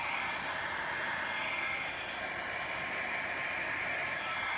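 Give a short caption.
A mini hair dryer running steadily on its low setting, blowing poured acrylic paint across a canvas.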